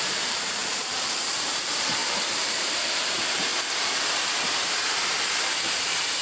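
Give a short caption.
Lancashire and Yorkshire Railway 0-6-0 saddle tank steam locomotive hissing steam as it draws a train of coaches past. A loud, even, high hiss with no distinct exhaust beats.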